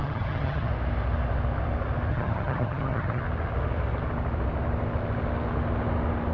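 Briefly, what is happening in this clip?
Boeing Stearman PT-13D Kaydet biplane's nine-cylinder Lycoming R-680 radial engine at full power, lifting off and climbing out. It makes a loud, steady drone.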